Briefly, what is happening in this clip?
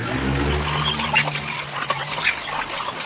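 Hand dishwashing at a kitchen sink: tap water running, with frequent sharp clinks and knocks of dishes and glasses being handled and set in a drying rack.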